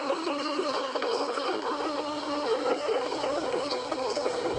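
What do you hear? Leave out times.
Electric drive motor and gearbox of a radio-controlled model running steadily, a constant whine with a fast mechanical flutter, broken by a couple of low thuds.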